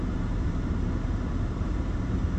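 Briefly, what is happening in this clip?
Steady hum and fan noise inside a parked car's cabin.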